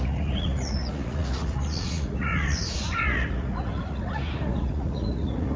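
Birds calling: two harsh calls about two and a half and three seconds in, with scattered small chirps, over a steady low outdoor rumble.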